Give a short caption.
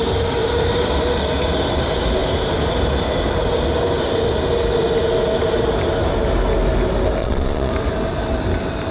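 Articulated electric tram passing close at low speed. Its motors whine and its wheels run on the street rails, with a steady high-pitched squeal.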